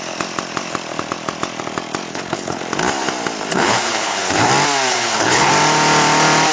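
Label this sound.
chainsaw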